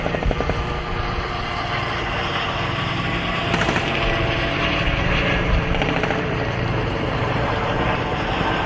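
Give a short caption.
Tracked armoured vehicles' engines running steadily.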